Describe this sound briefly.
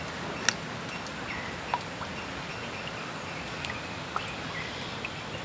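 Tropical riverside ambience: a steady background hiss with scattered short bird chirps and a few sharp clicks.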